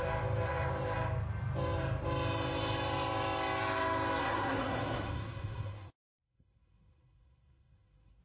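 BNSF freight locomotive's air horn blowing a long blast with a short break about one and a half seconds in. The blast fades a little, then cuts off abruptly about five and a half seconds in, leaving a faint steady high-pitched drone.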